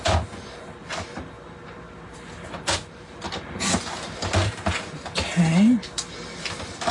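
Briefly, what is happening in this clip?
Paper trimmer in use on cardstock.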